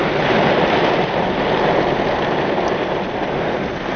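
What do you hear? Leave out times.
Heavy rain and gusting storm wind in a thunderstorm, a steady dense hiss.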